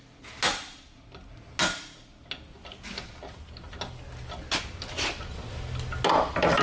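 Hammer striking a hand impact driver set in the number 50 Torx retaining bolt of a brake rotor, to break the bolt loose: sharp metal-on-metal blows with a brief ring. Two loud strikes come in the first two seconds, then lighter knocks, and a quick run of three strikes near the end.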